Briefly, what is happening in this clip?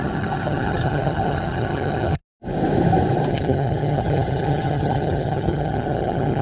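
Underwater sound picked up through a camera's waterproof housing on a scuba dive.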